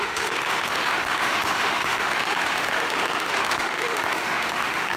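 Audience applauding, a dense, sustained clapping that breaks out at once and is louder than the speech around it.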